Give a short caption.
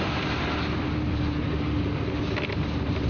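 Steady rush of wind and road noise with engine drone from inside a moving vehicle, heard through an open window.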